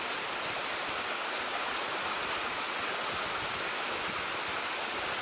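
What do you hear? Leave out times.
Twin waterfall, two streams plunging down a rock wall into one plunge pool: a steady, unbroken rush of falling water.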